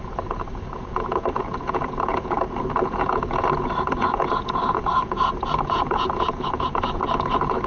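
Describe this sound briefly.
Light rain pattering.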